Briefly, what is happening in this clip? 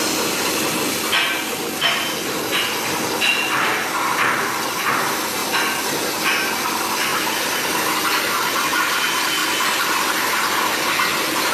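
CNC plasma cutter's torch hissing steadily as its arc cuts through steel plate.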